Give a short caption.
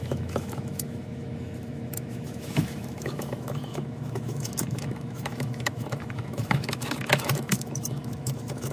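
Small plastic clicks and taps from hands handling a car's cargo-light housing and its wire connector, over a steady low hum.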